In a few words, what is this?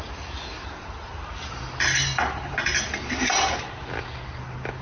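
disc brake rotor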